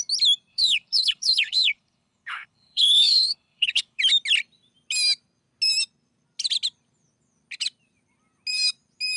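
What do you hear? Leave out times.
Oriental magpie-robin singing loudly.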